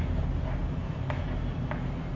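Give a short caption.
Chalk writing on a blackboard: faint scratching with a few light, sharp taps as the letters are formed.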